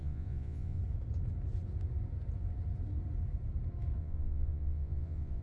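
Steady low rumble of a moving vehicle, heard from inside the cabin while driving along.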